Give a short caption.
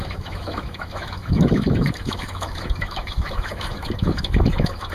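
Water lapping and sloshing against the hull of a small boat in irregular swells, over a steady low hum.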